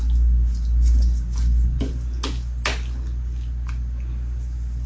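White plastic spoon mixing spice-coated basa fish fillets in a plastic bowl: soft wet squishing with a few light taps and clicks, the last about four seconds in, over a low steady hum.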